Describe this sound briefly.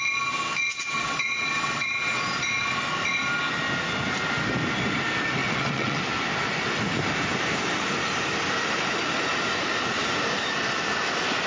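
Metra Electric Highliner bilevel electric multiple-unit train rolling past as it slows into the station. First comes a steady high whine.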